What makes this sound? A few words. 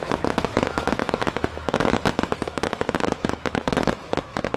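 fireworks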